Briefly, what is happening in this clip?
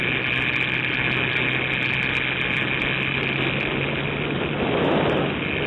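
Radio-controlled model airplane in flight, heard from its own onboard camera: the motor and propeller run with a steady high whine and a low hum over rushing air.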